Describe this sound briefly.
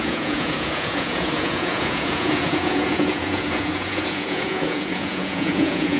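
Vintage Märklin model trains running on stamped metal track: a continuous mechanical running and rattling sound that swells and eases a little.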